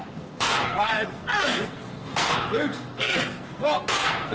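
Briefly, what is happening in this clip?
Barbell loaded with iron plates being rowed for heavy reps.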